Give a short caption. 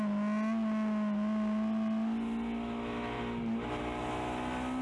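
Honda DC2 Integra's high-compression B18C2 four-cylinder with a B16A2 head, TODA cams and a Skunk2 intake, heard from inside the cabin pulling hard at high revs. Its note holds steady for long spells and dips and steps back up several times as the driver works through the corners.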